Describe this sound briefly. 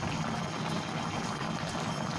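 Pot of udon soup at a rolling boil.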